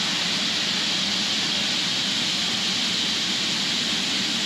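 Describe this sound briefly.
Shelled corn pouring from a hopper-bottom grain trailer's opened gate through a steel grate into an elevator's receiving pit.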